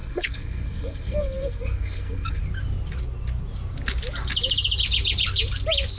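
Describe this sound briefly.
Edwards's pheasant chicks peeping with short, high, sharply falling chirps, and a few soft low clucks at the feed.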